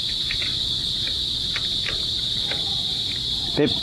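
Steady high-pitched insect chorus, like crickets, with a few faint light clicks from a multi-tool turning the brake caliper bolts.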